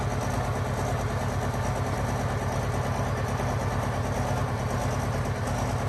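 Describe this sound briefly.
John Deere pro stock pulling tractor's turbocharged diesel engine idling loudly and steadily.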